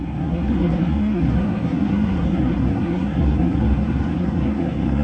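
Jet boat's outboard engine running at a steady speed, a loud, even drone that holds without change.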